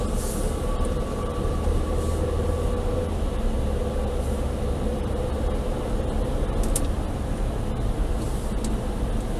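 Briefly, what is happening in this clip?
Inside the cabin of a 2011 Opel Astra J 1.6 turbo on the move, heard through the dash cam's own microphone: a steady engine and tyre rumble.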